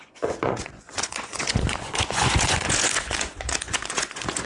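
Plastic MRE flameless ration heater sleeve and pouch packaging crinkling and rustling as it is handled, a dense run of irregular crackles.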